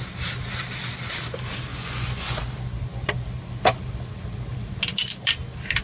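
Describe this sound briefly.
Light metal clinks and scraping from hands working at a pickup truck's rear differential housing during a fluid service, over a steady low hum.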